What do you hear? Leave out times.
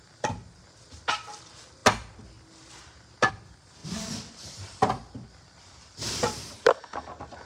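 Sledgehammer blows knocking apart the wooden boards of an old deck to free 2x6s and their nails.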